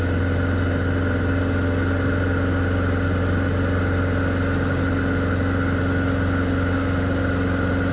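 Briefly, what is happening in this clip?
Single-engine light aircraft's propeller and piston engine running at takeoff power through the takeoff roll and lift-off, a loud, steady drone that holds one pitch, heard from inside the cockpit.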